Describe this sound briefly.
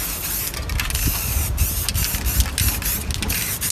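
Aerosol spray paint cans spraying: short hissing bursts early on.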